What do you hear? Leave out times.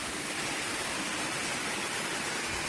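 Silvermine Waterfall's water pouring over the rocks into the pool, a loud, steady rush.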